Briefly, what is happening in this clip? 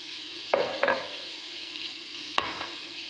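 A steady hiss like a running kitchen tap, with a low hum under it. Now and then a plate or utensil gives a short clink or knock.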